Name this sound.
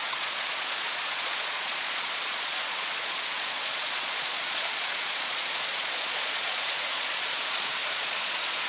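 stream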